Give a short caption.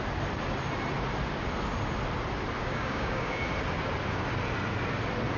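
Steady city road traffic: engines and tyres running without a break.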